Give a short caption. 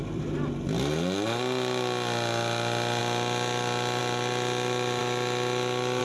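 Portable fire pump's small petrol engine idling.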